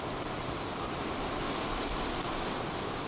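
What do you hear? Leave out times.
Small wood campfire burning.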